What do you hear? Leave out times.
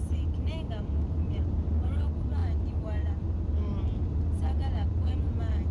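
A woman talking inside a car, over a loud, steady low rumble of road and engine noise in the cabin.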